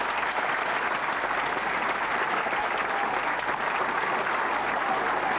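Large grandstand crowd applauding, a steady dense clapping.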